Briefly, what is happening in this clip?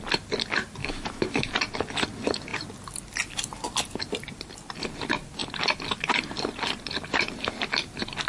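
Chewing block cheese.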